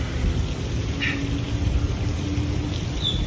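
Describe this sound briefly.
Steady low wind rumble on the microphone, broken by about a dozen scattered short sharp sounds of a person moving through a karate kata: stepping, stamping and turning on a hard tiled floor.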